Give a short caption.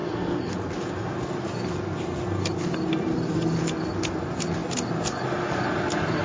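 Light irregular clicks and crinkles of a small paper flip book and its wrapper being opened and handled.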